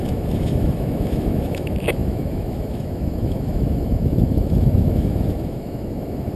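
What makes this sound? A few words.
wind noise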